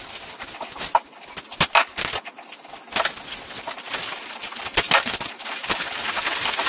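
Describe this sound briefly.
Handling of tape rolls and paper templates on a wooden workbench while double-sided tape is applied: a few separate sharp clicks and snaps.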